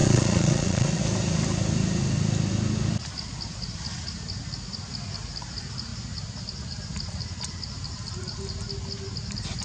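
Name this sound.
vehicle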